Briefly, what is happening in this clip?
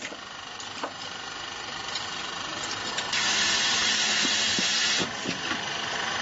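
Automatic print-and-apply labelling machine running with a steady hum and scattered mechanical clicks.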